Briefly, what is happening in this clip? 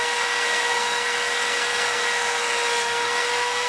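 Corded electric hand drill running at a steady whine as it bores a rivet hole through a metal T-strap.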